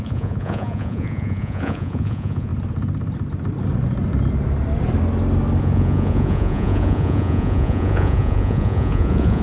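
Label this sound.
outboard motor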